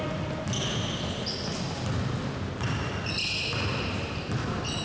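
Basketball game play on a gym floor: the ball bouncing and several short, high-pitched sneaker squeaks over the steady noise of the hall.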